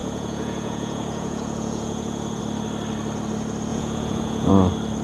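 Steady high-pitched insect chirring over a low steady hum, with one short voice sound about four and a half seconds in.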